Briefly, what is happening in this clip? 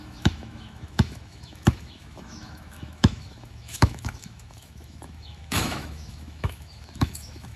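A basketball bouncing on pavement again and again, a dozen or so separate hard bounces at uneven spacing.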